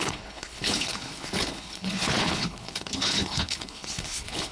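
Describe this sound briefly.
Paper sack of charcoal rustling and crinkling as it is carried and set down.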